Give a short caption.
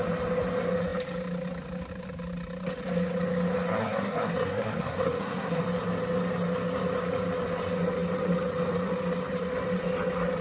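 Spinning-drum chicken plucker running with a steady motor hum.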